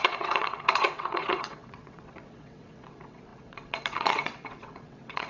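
Thin glass straw stirring ice cubes in a glass of iced milk and whipped coffee: rapid clinking of ice and straw against the glass, in two spells with a pause of about two seconds between them.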